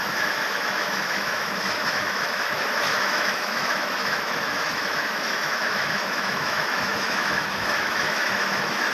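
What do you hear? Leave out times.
Powerloom mill machinery running continuously, a loud, steady, dense mechanical din.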